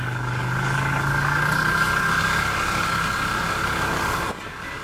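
Snowmobile engine running close behind, its note rising in pitch over the first couple of seconds and then holding steady, before dropping away suddenly near the end.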